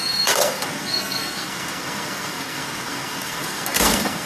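Items being handled in an open refrigerator: a couple of short knocks and a heavier thump about four seconds in, over a steady background hum, with a faint high steady tone in the first second and a half.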